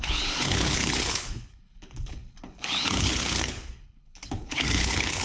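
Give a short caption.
Cordless impact wrench running in four short bursts on a car wheel's lug nuts, with pauses between bursts as it moves from nut to nut.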